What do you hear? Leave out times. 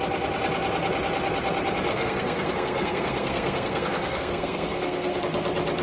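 Ricoma multi-needle embroidery machine stitching a felt patch.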